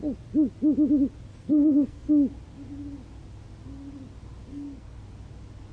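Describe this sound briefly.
A pair of great horned owls hooting to each other in a duet.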